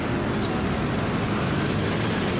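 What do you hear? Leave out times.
Hybrid city bus driving past amid steady street traffic noise, its engine and tyres rumbling on the road.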